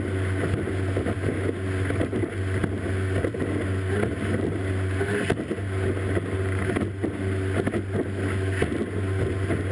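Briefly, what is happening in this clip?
Racing powerboat's outboard motor running flat out at a steady, unchanging pitch, recorded right beside the motor, over a constant rush of spray and water.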